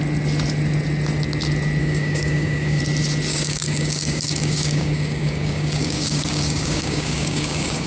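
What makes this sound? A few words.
tortoise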